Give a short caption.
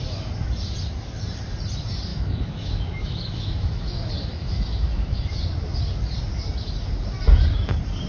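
High-pitched animal chirping: many short notes in quick runs, coming and going, over a steady low rumble.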